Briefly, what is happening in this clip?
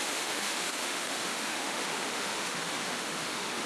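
Surf breaking and washing over a sandy beach: a steady wash of wave noise.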